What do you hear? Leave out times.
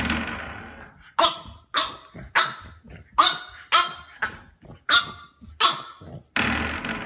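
French Bulldog puppy barking: a series of about a dozen short, sharp barks.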